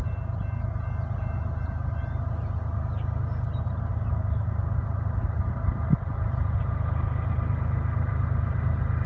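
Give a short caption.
Steady low rumble of an approaching CSX freight train.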